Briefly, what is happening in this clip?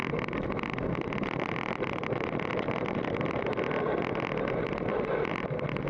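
GT Force Carbon mountain bike running downhill over a dirt trail, heard through a camera mounted on the bike: a constant clatter of many quick rattles and knocks from the bike's parts, over steady tyre noise.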